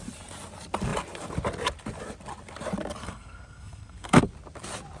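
Cardboard shipping box and plastic wrap rustling and crinkling as a packaged dive light is unboxed by hand, with two sharp knocks near the end.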